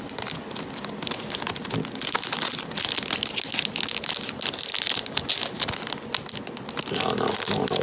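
Foil trading-card booster pack being torn open and crinkled by hand: quick sharp crackles of the foil, thickening into a dense run of crinkling from about one and a half seconds in.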